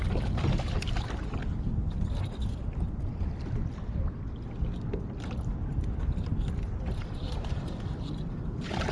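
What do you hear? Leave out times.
Wind rumbling steadily on the microphone while a fishing kayak rocks on ocean chop, water sloshing against the hull, with a few short knocks.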